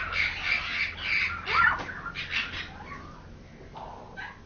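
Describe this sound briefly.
Pied mynas calling.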